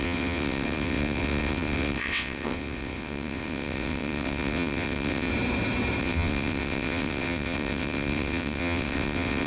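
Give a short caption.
Steady hum of a fan or air conditioner in a small workshop. A few sharp metallic clicks and taps stand out.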